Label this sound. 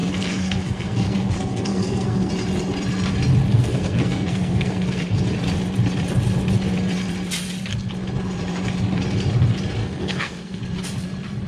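engine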